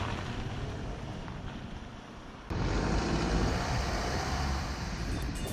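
Volvo V90 estate driving along a gravel lane, with tyre crunch and engine noise. About two and a half seconds in, the sound jumps suddenly to louder, steady tyre, road and engine rumble heard close to a front wheel on a paved road.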